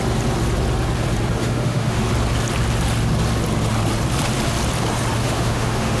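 Motorboat engine running steadily at low speed, a constant low hum, with wind on the microphone.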